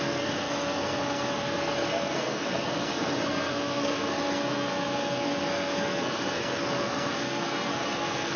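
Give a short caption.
Large PAMA boring and milling machine running: a steady mechanical hum with several whining tones.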